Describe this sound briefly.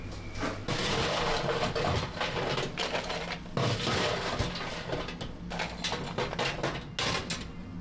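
Snack-bar kitchen clatter: metal utensils, dishes and trays knocking and clinking.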